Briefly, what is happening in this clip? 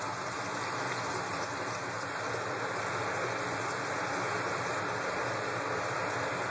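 Water pouring from a hose and running over a surface, a steady splashing rush.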